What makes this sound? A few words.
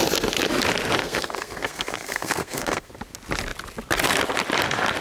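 wind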